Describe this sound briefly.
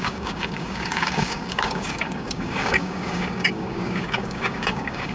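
A person chewing a mouthful of sub sandwich, with small irregular clicks of the mouth throughout.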